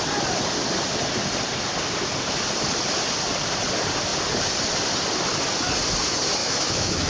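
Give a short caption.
Fast floodwater rushing along a street in a steady torrent, a constant heavy hiss of fast-moving water.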